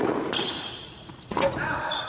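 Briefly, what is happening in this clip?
Tennis rally on a hard court: a few sharp racket strikes on the ball.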